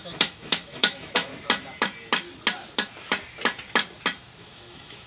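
Hammer blows on the hub of a multi-groove metal belt pulley: sharp, even metal taps about three a second, stopping about four seconds in.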